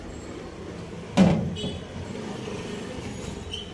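A loud thump about a second in, then a smaller knock just after, over a steady background hum.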